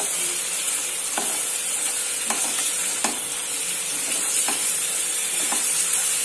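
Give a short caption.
Mutton pieces and onion-chilli masala frying with a steady sizzle in a non-stick pan while a silicone spatula stirs them.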